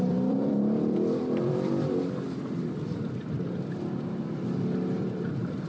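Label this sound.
car engine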